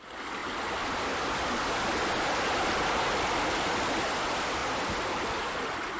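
Steady rush of falling water that fades in quickly, holds even, and stops abruptly near the end.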